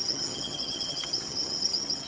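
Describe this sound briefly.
Insects trilling in the forest: one steady, high-pitched, finely pulsed trill throughout.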